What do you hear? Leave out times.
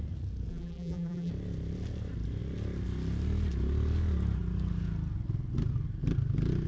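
Dirt bike engine running and revving up and down as the bike climbs a slippery, rocky trail.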